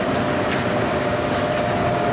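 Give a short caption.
Steady machinery hum with a constant whine and an even rushing noise under it, with a few faint metallic clicks.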